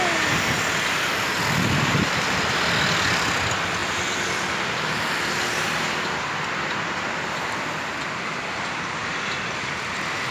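City street traffic: cars and motor scooters passing through an intersection, a steady wash of road noise with one louder passing vehicle about one and a half seconds in.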